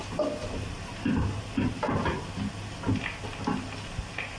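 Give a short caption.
Pressure-cooked chicken pieces being lifted from a pot and dropped into a frying pan of hot oil and onions, a run of soft, irregular knocks and plops.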